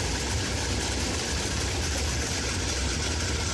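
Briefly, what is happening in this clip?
Plasser & Theurer KSP 2001 ballast regulator's diesel engine running steadily with a continuous rushing hiss as the machine works along the track clearing ballast stones off the rails.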